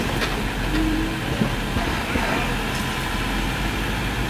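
Jeep Wrangler's engine running steadily at low revs as it crawls slowly up a rock ledge, with a few light knocks.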